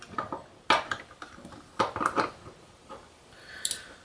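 Small metal clicks and taps as a screwdriver works on a plunger-type limit switch while it is taken apart: a sharp click about a second in, a cluster of clicks around two seconds in, and a brief scrape near the end.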